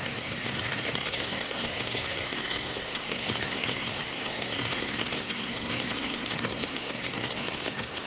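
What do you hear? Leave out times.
N scale model passenger train rolling past, its wheels giving a fast, steady clicking rattle on the track over a faint motor hum.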